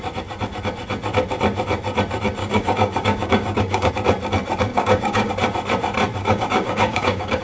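A 1.5-inch chisel wrapped in sandpaper is rubbed back and forth against the wood in a tight interior corner of a CNC-carved plaque. It makes a steady scratchy sanding sound in quick, short strokes.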